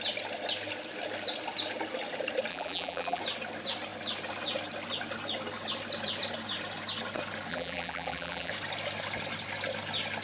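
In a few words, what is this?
running water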